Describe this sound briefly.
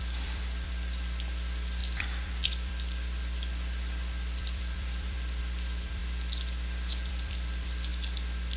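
Low steady background hum with a few scattered faint clicks.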